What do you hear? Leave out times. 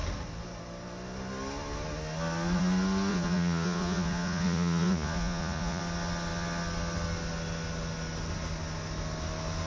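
Onboard sound of an IndyCar's Honda twin-turbo V6 at racing speed, the revs climbing and falling with each gear change.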